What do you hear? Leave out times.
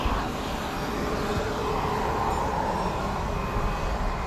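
Wind rumbling on the microphone of a handlebar camera on a moving bicycle, with road noise and a few short knocks and rattles from the bike.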